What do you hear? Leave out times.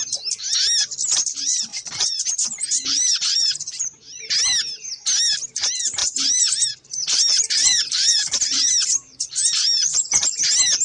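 Noisy, busy chattering of small songbirds: a dense stream of rapid, high-pitched twittering notes, overlapping without pause.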